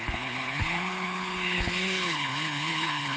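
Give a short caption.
Stihl chainsaw revving up and cutting through a red oak stem under load, its pitch dipping and recovering as the chain bites.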